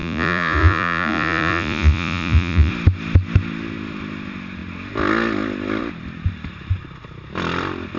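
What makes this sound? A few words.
dirt bike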